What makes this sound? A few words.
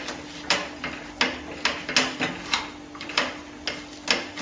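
ladle and pan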